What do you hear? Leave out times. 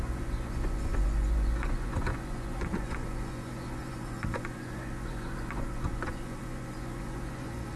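Scattered single computer-keyboard key clicks as code is typed, over a steady low buzzing hum made of several fixed tones.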